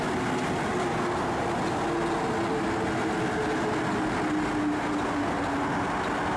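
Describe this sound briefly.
Rubber-tyred metro train passing on its running track, with a steady rush of running noise.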